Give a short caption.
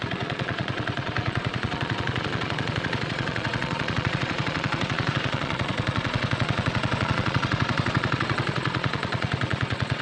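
Small engine of a Quick Capung Metal two-wheel hand tractor running steadily with a fast pulsing beat as it drags a harrow through paddy mud.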